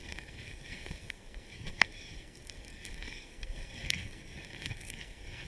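Skis hissing through deep powder snow in soft swells, with a couple of sharp clicks.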